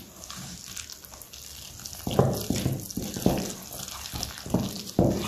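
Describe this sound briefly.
Wooden spoon stirring a wet, shaggy flour-and-water dough in a glass bowl.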